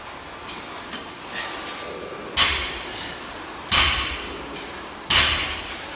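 Loaded barbell with 20 kg rubber bumper plates set down on a rubber gym floor three times, about a second and a half apart, as deadlift reps: each a sharp thud with a brief ring of the steel bar.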